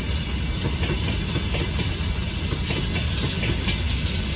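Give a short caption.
Open freight wagons of a long train rolling past close by: a steady, heavy rumble of steel wheels on the rails with constant rattling clicks.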